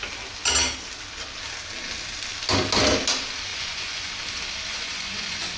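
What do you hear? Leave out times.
Steady frying sizzle of a paratha cooking in desi ghee on a tawa beside cabbage sabzi in a kadhai. A steel spoon stirs and knocks against the pans.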